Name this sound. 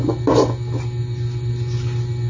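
pot lid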